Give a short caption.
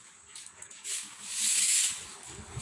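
Long-handled straw broom sweeping a rough concrete floor.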